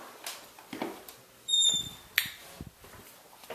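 Interior door being opened by its knob: a short high squeak, then a sharp latch click just after the two-second mark, among a few soft handling knocks.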